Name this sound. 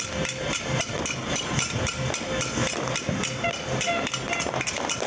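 fireworks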